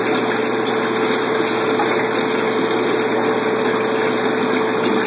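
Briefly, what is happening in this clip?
Aquaponics system's water pump running steadily with flowing water and a constant hum.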